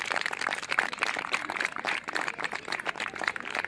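Audience applauding: many hands clapping in a dense, irregular patter at the close of a karate form.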